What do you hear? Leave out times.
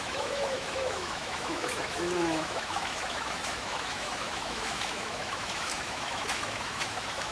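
Steady rushing of flowing water, like a stream, with a few faint clicks.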